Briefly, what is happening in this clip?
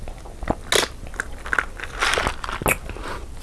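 Close-miked mouth sounds of drinking and chewing: sips and swallows of iced ginger ale.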